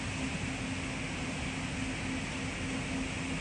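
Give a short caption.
Steady running noise inside a moving NS Intercity train carriage: an even rumble and hiss.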